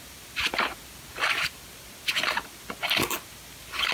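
Black plastic screw cap being twisted on a small plastic bottle: five short scraping clicks, one a little under every second.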